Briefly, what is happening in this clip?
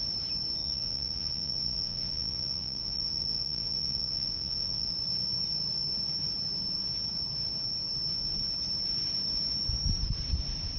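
An insect drone.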